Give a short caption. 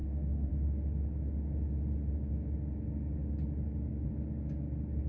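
Cabin sound of a Chiltern Railways Class 168 diesel multiple unit running at speed: a steady low drone from its underfloor diesel engine with wheel and rail noise.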